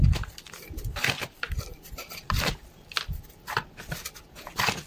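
Gloved hands pressing and scooping potting mix around a plant in a small ceramic pot: irregular short scrapes and rustles of soil and grit, with a few dull knocks.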